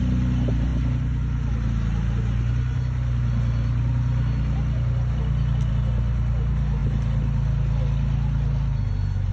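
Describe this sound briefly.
Heavy diesel engine of earthmoving machinery running steadily, with a deep low hum.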